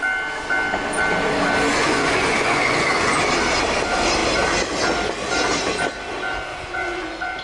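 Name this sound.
crossing bell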